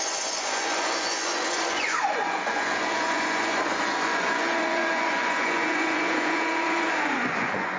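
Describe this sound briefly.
Ryobi miter saw running with a steady high whine while cutting a laminate floor plank.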